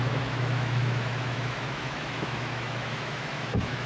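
Steady hiss of outdoor background noise, with one brief knock near the end.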